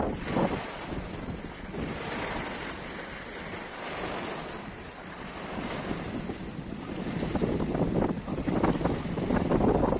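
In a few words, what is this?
sea waves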